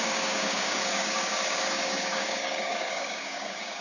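Shop vacuum motor running steadily with a constant whine, fading gradually toward the end.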